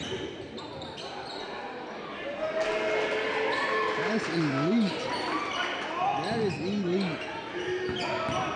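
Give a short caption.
Live gym sound of a basketball game: a basketball dribbling on the hardwood court.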